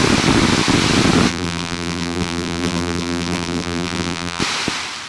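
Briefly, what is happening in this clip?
Category F2 consumer fireworks firing as a finale barrage.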